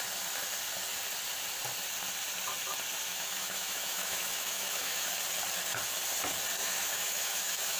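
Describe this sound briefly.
Boneless chicken pieces frying in oil in a nonstick pan.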